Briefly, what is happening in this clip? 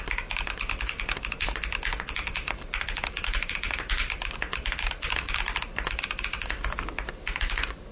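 Continuous typing on a custom 65% mechanical keyboard: a Tofu65 case with lubed and filmed JWK Alpaca linear switches and NP PBT keycaps. Rapid, even keystroke clacks with a couple of brief pauses.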